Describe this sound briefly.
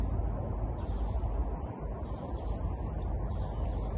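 Birds chirping again and again over a steady low outdoor rumble.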